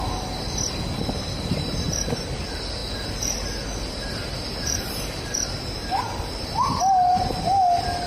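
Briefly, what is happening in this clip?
A bird hooting.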